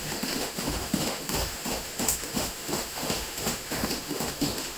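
Bare feet landing on a padded dojo mat in a quick, steady rhythm of about three steps a second, during alternating high-knee raises on the spot.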